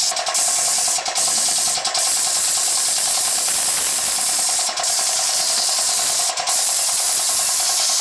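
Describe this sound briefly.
Compressed-air paint spray gun hissing steadily as it sprays paint, with a steady hum running under the hiss.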